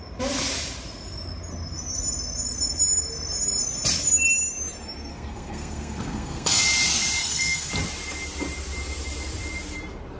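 City transit bus pulling up and stopping, its engine running low throughout, with a high brake squeal and a short hiss of air. About six and a half seconds in comes a long hiss of released air as the doors open, with a high beeping alongside it.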